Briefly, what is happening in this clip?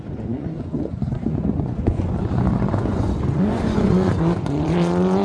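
Rally car engines revving hard on loose gravel, the pitch climbing under full throttle and dropping back at lift-off and gear changes. It comes in three separate shots of different cars.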